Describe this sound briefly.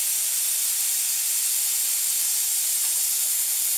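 Portable CNC plasma cutter cutting steel plate.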